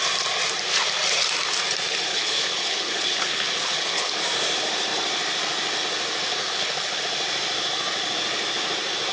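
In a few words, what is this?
distant motor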